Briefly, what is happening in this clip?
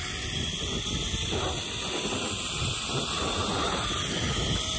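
Wind rushing over a phone's microphone during a zipline ride, a loud, steady noise.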